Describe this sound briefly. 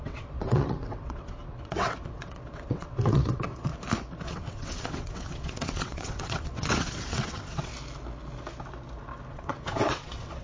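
Foil-wrapped trading card packs crinkling and cardboard blaster box packaging tearing as the packs are taken out and stacked, with scattered taps and clicks.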